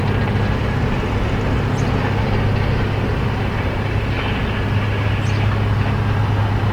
Ta'Zuta quarry, Dingli, Is-Siġġiewi, Malta - quarry ambience
Ta'Zuta quarry, operates a ready mixed concrete batching plant and a hot asphalt batching plant, ambience from above
(SD702, DPA4060)